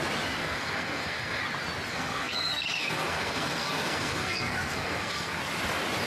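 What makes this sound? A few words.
surf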